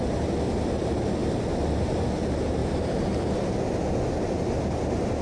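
Steady low rushing outdoor noise with no distinct events.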